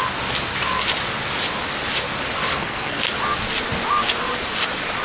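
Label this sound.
footsteps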